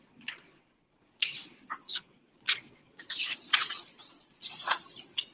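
Printed paper sheets rustling and crackling as a certificate is picked up and handled, in a string of short irregular strokes.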